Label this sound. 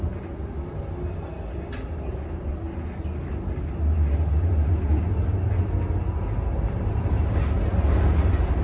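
tram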